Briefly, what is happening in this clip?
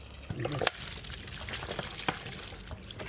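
Water poured from a steel tumbler splashing and trickling over raw mutton pieces in a large steel plate as hands rub and wash the meat. Later, a few sharp thumps and some small bird chirps.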